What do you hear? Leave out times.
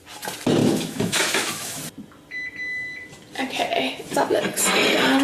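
Spatula and frying pan clattering while a cheese toastie cooks on the hob.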